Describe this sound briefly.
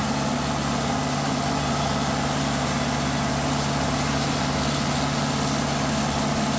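An old farm tractor's diesel engine running at a steady speed as the tractor is driven, heard from the driver's seat.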